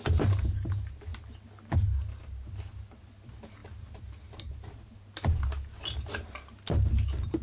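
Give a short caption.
Husqvarna 44 chainsaw's housing and ignition coil being handled with gloved hands.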